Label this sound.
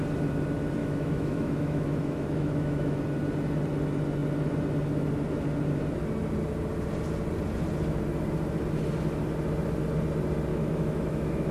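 bus engine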